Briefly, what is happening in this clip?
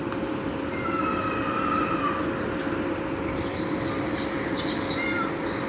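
Animal calls: many short, high chirps.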